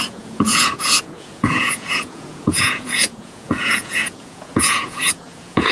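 A pencil drawing lines on the back of a sheet of paper laid over an inked plate for a trace monoprint: faint scratchy strokes, about one a second, each starting with a light tap of the lead.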